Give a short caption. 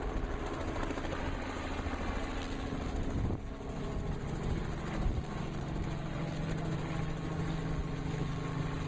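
Robinson R44 helicopter flying low overhead: the steady beat of its two-bladed main rotor with the engine beneath.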